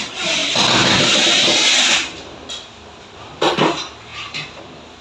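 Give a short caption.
Hand tools and hard objects being handled and set down.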